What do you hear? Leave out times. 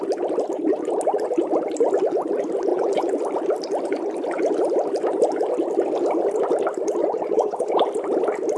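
Steady, dense bubbling and crackling of water, a thick mass of fine ticks with no pause or change.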